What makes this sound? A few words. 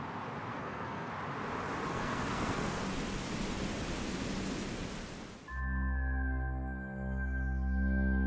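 thunderstorm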